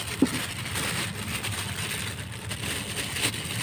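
Cats and kittens crunching dry kibble: a dense, steady crackle of small crunches.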